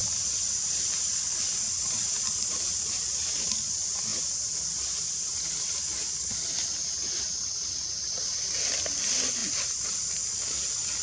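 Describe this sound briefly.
Steady high-pitched drone of a forest insect chorus, with faint rustling and a few light ticks.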